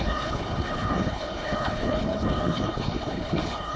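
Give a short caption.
Valmet 985 tractor's diesel engine running under load, pulling an offset disc harrow through dry ground, with a steady high whine held over the engine and scattered clanks and rattles from the harrow.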